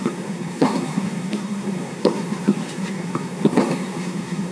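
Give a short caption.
Tennis rally.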